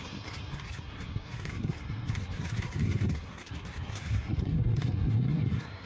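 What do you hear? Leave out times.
Riding a bicycle.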